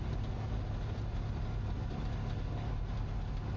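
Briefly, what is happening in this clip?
Racing lawn mower's Briggs & Stratton twin-cylinder engine running steadily as the mower drives along, with a faint higher whine above it that drifts a little in pitch.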